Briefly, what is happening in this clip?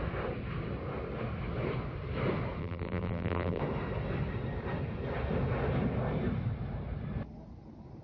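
Airplane passing overhead.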